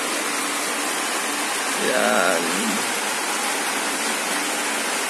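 A steady, even hiss, with one short spoken word about one and a half seconds in.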